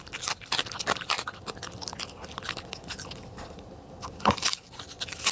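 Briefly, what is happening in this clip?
Corgi biting and crunching through a whole roasted fish.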